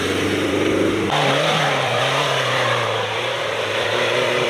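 Competition 4x4 trial buggy's engine running hard at high revs under load as it climbs a steep dirt slope. The engine sound changes abruptly about a second in, then runs on with a slowly wavering pitch.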